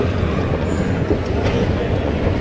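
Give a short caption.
Moving walkway running with a steady low rumble under busy terminal ambience.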